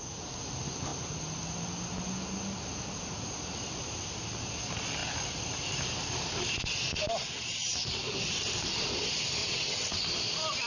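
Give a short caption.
Wind rushing over the microphone and bike tyres rolling on packed dirt while riding through a dirt-jump trail, the rush swelling and fading in waves, with a few sharp knocks.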